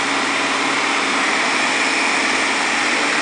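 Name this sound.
robot vacuum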